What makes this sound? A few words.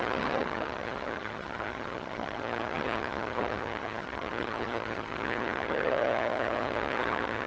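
water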